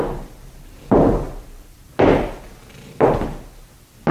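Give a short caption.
Slow footsteps on a wooden floor, heard from a distance.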